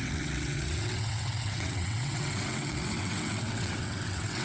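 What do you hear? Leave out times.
Several demolition derby cars' engines revving up and down over one another, the pitch repeatedly rising and falling as the cars accelerate and back off.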